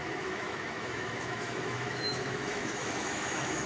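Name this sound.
background noise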